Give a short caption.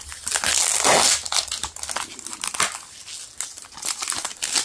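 Plastic shrink-wrap being torn and peeled off a Blu-ray case.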